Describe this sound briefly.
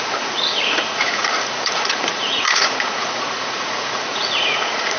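Fishing gear handled in a small boat: a few sharp clicks and knocks.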